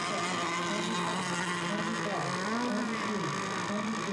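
Several racing RC boat engines running at once. Their pitches rise and fall against each other as the boats circle on the water.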